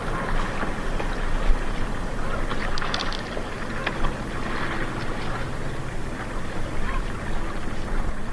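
River water lapping against shoreline rocks, with wind buffeting the microphone in uneven gusts.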